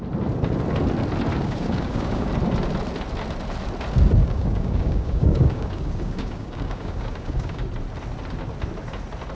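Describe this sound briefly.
Steady rain with thunder.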